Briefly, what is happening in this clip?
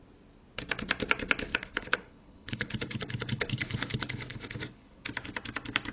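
Typing on a NovelKeys NK65 Entry mechanical keyboard fitted with stock Cherry MX Silent Black linear switches and PBT keycaps: quiet, damped keystrokes. A few isolated presses come first.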